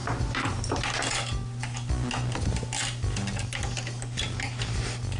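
Steel saw chain clinking and rattling as it is handled and fed by hand around the chainsaw's bar and drive sprocket: a string of irregular light metallic clicks.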